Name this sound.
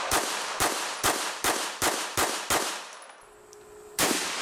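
gunshots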